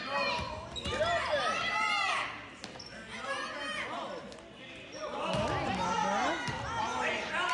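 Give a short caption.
Basketball bouncing on a gym floor during a children's game, with players and spectators calling out and the sound ringing in a large hall.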